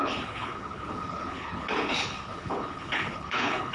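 Steel ladle scraping and knocking against a metal kadai (cheenachatti) while roasted grated coconut and spice powder are stirred. A sharp knock at the start, then more clinks about two seconds in and again past three seconds.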